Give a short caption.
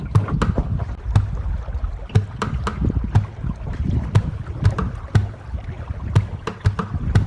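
Water slapping and lapping against the wooden hull of a small Melonseed sailing skiff under way, in many quick, irregular slaps, with wind noise on the microphone underneath.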